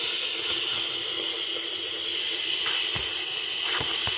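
Bathroom sink faucet running, a steady stream of water splashing into the basin, with a few light knocks near the end.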